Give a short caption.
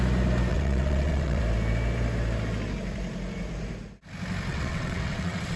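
Off-road 4x4's engine running and revving, its pitch shifting up and down, with four abrupt breaks where the sound cuts off and resumes.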